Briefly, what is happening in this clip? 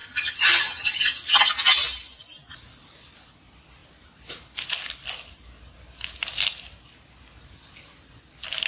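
Tonic water poured from a bottle over ice into a tall glass.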